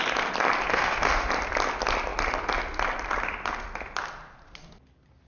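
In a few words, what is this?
applause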